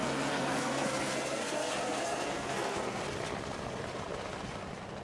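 Helicopter engine and rotor running steadily, slowly getting quieter.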